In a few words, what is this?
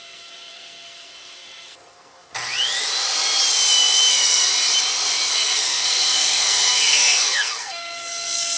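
miter saw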